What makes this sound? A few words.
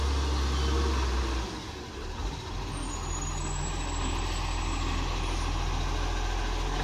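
garbage truck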